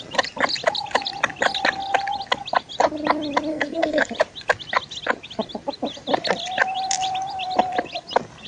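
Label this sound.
chicken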